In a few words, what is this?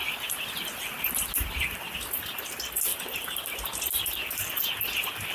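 chicks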